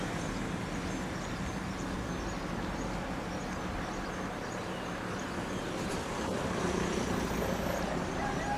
montelparo, paesaggi umani, 2 maggio 2008, 11.19
Montelparo Province of Fermo, Italy